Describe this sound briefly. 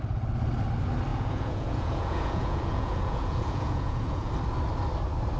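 Motorcycle riding up a steep hill road, its engine and road noise running steadily under a heavy low rumble.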